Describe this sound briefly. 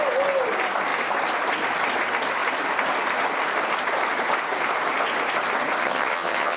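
Audience applauding steadily, with a couple of brief calls from the crowd.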